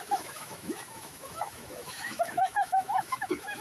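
Floodwater splashing around the legs of several people wading through it, with laughter and excited voices over it; a quick run of laughter comes in the second half, the loudest part.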